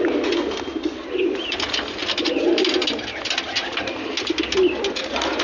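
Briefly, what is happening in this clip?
Punjabi patte pigeons cooing, low rolling coos repeating throughout, mixed with many small sharp clicks and taps.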